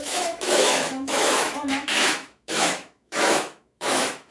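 Packing tape being pulled off its roll in quick rasping strips, about seven pulls in a row, with short silent gaps between the later ones.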